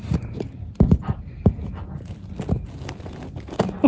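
Scissors cutting through clear packing tape along the seam of a cardboard box: a string of short snips and crackles, the sharpest about a second in.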